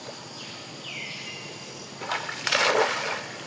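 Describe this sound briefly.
Water splashing and sloshing as macaques swim in floodwater, in several separate bursts.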